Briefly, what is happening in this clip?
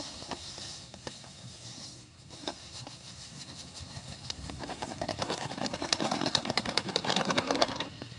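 Carbofuran insecticide granules pouring and pattering out of a plastic packet onto a granular heap as the packet is shaken, with crinkling plastic.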